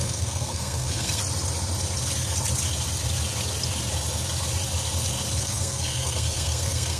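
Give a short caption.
Tap water running steadily into a stainless steel sink, with small splashes and faint clicks as hands rub and rinse a soaked sea cucumber under the stream.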